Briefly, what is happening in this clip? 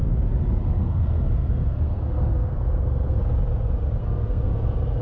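Suzuki V-Strom 650's V-twin engine running steadily while the motorcycle rides along, with wind rushing over the microphone.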